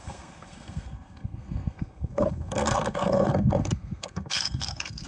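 Scraping and handling noises of a toy car being picked up from rock and sand: quiet at first, then a sharp click about two and a half seconds in, a stretch of scraping, and a run of small clicks near the end.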